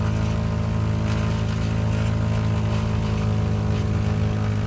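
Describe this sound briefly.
Small propeller plane's engine heard from inside the cabin while taxiing after landing.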